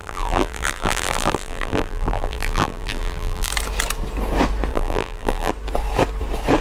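Close-up crunching of shaved ice being bitten and chewed, a dense run of sharp crackling crunches in quick succession, with a metal spoon scooping ice from a bowl. A faint steady hum runs underneath.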